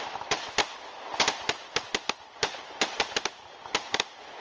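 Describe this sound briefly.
Aerial fireworks launching and bursting overhead.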